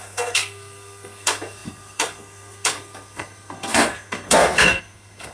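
Irregular clicks and knocks from a Golden Dragon fruit machine being handled, about nine in all, the loudest two near the end, over a steady low electrical hum.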